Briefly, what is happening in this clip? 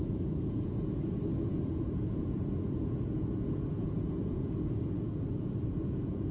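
Boeing 757-300 jet engines and rolling airframe heard from inside the cabin.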